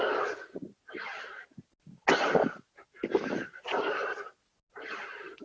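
A man panting hard from the exertion of doing burpees: about six heavy, rasping breaths in and out, each under a second long.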